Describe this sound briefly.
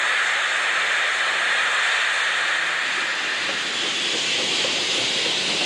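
Small steam saddle-tank locomotive standing with its safety valves blowing off: a loud, steady hiss of escaping steam, the sign that the boiler is at full pressure.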